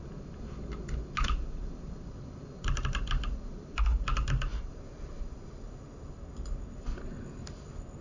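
Computer keyboard keystrokes as a password is typed: a single key about a second in, then two quick runs of keys around two and a half and three and a half seconds in, followed by a few fainter single clicks near the end.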